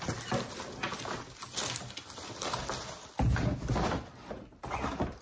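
Rustling and light clicks of artificial floral picks and their packaging being handled, with a louder, low handling sound starting about three and a half seconds in.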